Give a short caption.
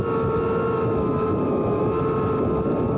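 Cinewhoop FPV quadcopter's brushless motors and ducted propellers whining steadily in flight, picked up by the camera on the drone itself. The pitch wavers slightly with the throttle.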